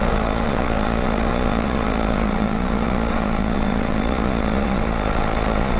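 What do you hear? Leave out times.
Case 1107 EX single-drum road roller's diesel engine running loud and steady as the machine is driven, heard from the operator's seat.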